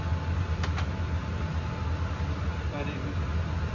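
Steady low hum of a laminar flow hood's blower fan, with a light click of glass about a second in as a jar is handled.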